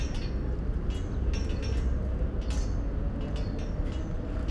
Vilnius, Lithuania, flagpoles
flagpoles at the National Opera Theatre